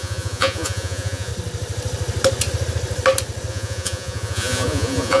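A small engine idling with a steady low pulsing hum, under a handful of sharp knocks from chicken being chopped.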